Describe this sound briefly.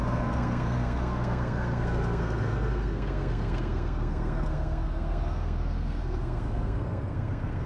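Universal U650 tractor's diesel engine running steadily, heard from inside the cab.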